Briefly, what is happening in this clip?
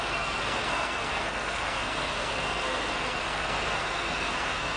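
Steady rumble and hiss of a large ferry's engines and propeller wash churning the water as the ship moves off from its dock, with a faint steady whine over it.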